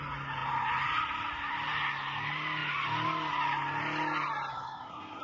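BMW F10 M5 drifting: sustained tyre squeal over its twin-turbo V8 running under load, the squeal fading near the end.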